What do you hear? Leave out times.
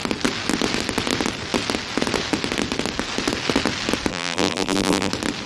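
Aerial fireworks display.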